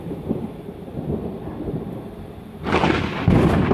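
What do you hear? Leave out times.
Thunder.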